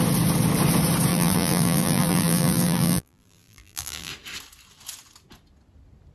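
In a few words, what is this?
food preparation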